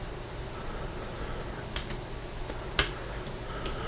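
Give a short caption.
A few sharp, isolated clicks of computer keyboard keys over a faint steady hum.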